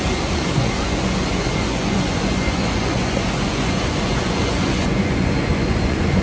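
Steady rushing hiss of an Air Canada airliner's cabin air conditioning at the gate during boarding, with a low hum and a faint high whine underneath.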